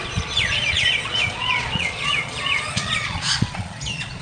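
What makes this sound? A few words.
bird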